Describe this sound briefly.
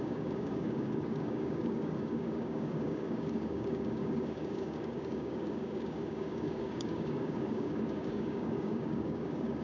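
Steady car driving noise heard from inside the cabin: engine and tyres running on a rain-wet road.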